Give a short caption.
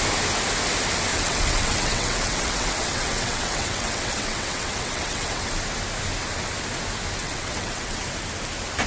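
Heavy rain falling with a steady hiss during a thunderstorm.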